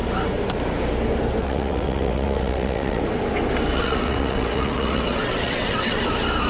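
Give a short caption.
Steady boat engine and water noise.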